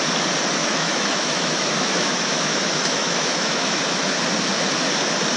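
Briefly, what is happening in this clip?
Mountain river rapids rushing over boulders: a steady, loud wash of water.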